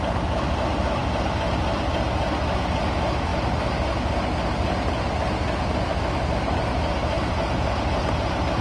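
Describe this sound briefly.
Dongfeng 4C (DF4C) diesel-electric locomotive standing and idling, its 16-cylinder diesel engine running in a steady, even drone that does not change in pitch or level.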